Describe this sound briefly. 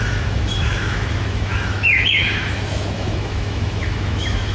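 Bali mynas calling: a string of short, scratchy calls spread through.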